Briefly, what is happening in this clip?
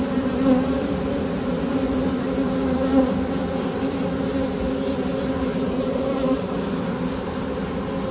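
A freshly caught swarm of honey bees buzzing steadily at the entrance of a wooden nuc box they have just been shaken into.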